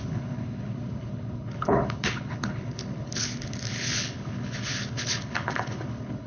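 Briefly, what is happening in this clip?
Scattered light knocks, clinks and rustles of kitchen items being handled and set down on a countertop, over a steady low hum.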